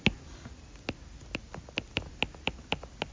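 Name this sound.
stylus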